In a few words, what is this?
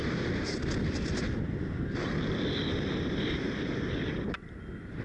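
wind noise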